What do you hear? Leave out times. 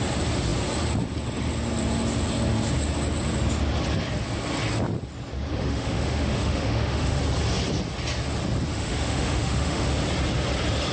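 Diesel truck engine running under way, heard from inside the cab, with steady road and wind noise.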